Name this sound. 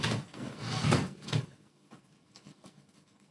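scraping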